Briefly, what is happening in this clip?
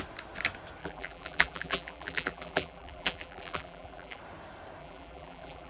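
A cat working at a corrugated cardboard cat scratcher.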